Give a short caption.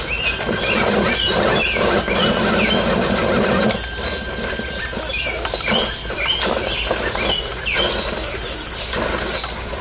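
Birds chirping throughout, over a few short spells of a Traxxas E-Maxx RC truck's electric motors running and its tyres scrabbling over dirt, rocks and leaves.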